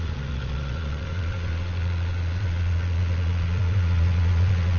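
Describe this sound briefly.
2024 Kawasaki Ninja ZX-4R SE's 399 cc inline-four engine idling steadily.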